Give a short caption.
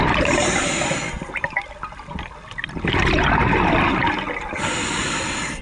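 Scuba diver's regulator underwater.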